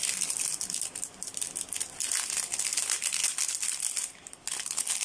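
Clear plastic packaging bag crinkling faintly as fingers handle it, a run of small crackles and rustles.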